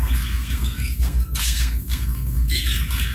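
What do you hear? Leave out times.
Chickens pecking and scratching in wood shavings, with scattered soft ticks and rustles over a steady low hum.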